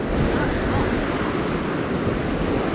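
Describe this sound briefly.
Ocean surf washing and breaking up onto a sandy beach, with wind buffeting the microphone.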